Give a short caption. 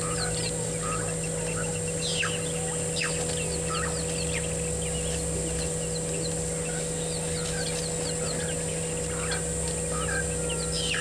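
Birds calling.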